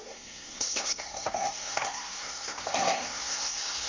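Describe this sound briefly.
Tomatoes, onions and green chillies sizzling in oil in a frying pan, with a steady hiss.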